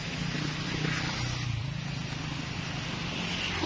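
Steady low hum of an idling car engine under a wash of background noise.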